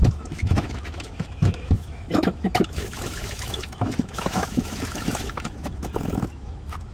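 Clatter and knocks of kitchen bowls and utensils being handled. A steady hiss starts about two and a half seconds in and cuts off abruptly about six seconds in.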